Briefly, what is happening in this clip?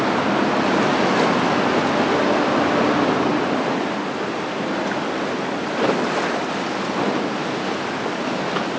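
Rushing, churning water of a fast canal current and boat wakes, with wind buffeting the microphone.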